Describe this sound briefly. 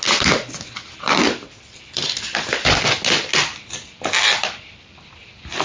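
Plastic packaging crinkling and crackling in a string of short bursts as someone struggles to tear it open by hand.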